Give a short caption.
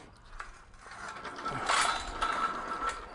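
OTC motorcycle lift jack being turned and rolled across a concrete floor: metal rattling and clicking from its frame and casters.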